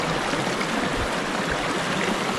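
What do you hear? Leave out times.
Small rocky stream running over a shallow riffle: a steady, even rush of water, with a few soft low thumps.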